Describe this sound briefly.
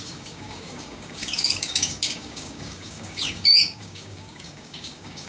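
Fischer's lovebirds giving short, shrill chirps at irregular intervals.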